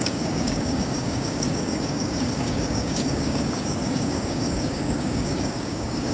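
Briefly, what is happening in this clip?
Insects chirring.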